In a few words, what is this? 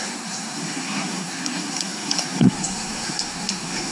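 fishing rod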